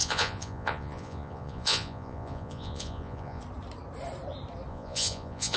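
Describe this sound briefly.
Ratchet and socket clicking and clinking on the mounting bolts of a motorcycle starter relay solenoid as they are tightened: a few irregular sharp metallic clicks.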